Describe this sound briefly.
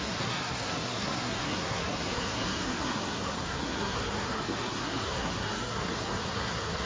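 Steady rush of water pouring out through an open sluice gate of a river weir into churning white water below.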